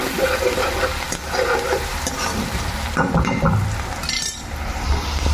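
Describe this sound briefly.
Chopped onions sizzling as they fry in oil in a kadhai, while a metal spatula scrapes and clicks against the pan as they are stirred. The clicks come in bunches.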